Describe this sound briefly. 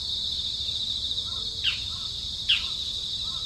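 Birds calling over a steady high insect drone.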